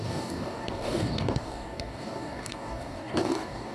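A person chewing crunchy white sardine chips, making scattered, irregular soft crunches and mouth clicks.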